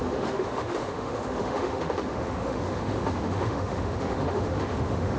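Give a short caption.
Miniature railway train running along the track, heard from an open passenger carriage: a steady rumble of wheels on rails with occasional light clicks.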